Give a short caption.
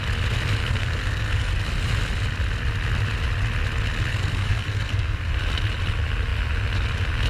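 Microlight aircraft's engine and propeller running steadily: a loud, even drone with a heavy low rumble and a steady hiss over it.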